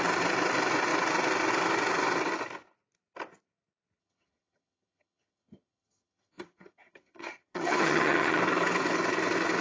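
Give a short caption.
Domestic electric sewing machine stitching fabric in three runs.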